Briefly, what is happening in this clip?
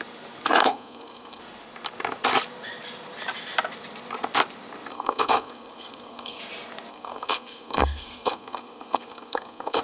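Screws, a screwdriver and the switch-box cover of a 1930s Syntron electric hammer clinking and clicking against a metal plate as the switch box is taken apart.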